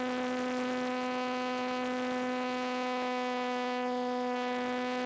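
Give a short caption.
Electric brushless motor and propeller of a ParkZone T-28 Trojan RC plane, heard from a camera on board. The motor gives a steady high whine at near-constant throttle, with wind rushing past now and then.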